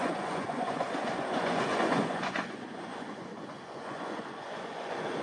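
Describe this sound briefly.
Class 221 and 220 Voyager diesel multiple units pulling away along the track.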